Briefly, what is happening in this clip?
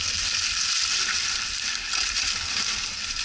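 Mountain bike tyres rolling through a thick layer of dry fallen leaves: a continuous crackling crunch, with a low rumble underneath and a few knocks along the way.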